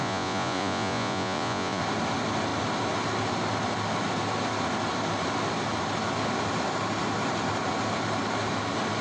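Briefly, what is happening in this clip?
Classic bathroom hand dryer running continuously: a steady rush of blown air over a low motor hum.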